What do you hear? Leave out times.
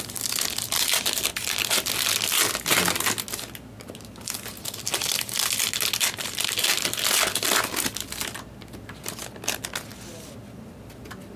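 Plastic wrapping crinkling and tearing in three flurries with short pauses between them.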